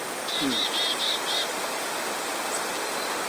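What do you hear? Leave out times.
Steady outdoor background hiss with a small bird chirping.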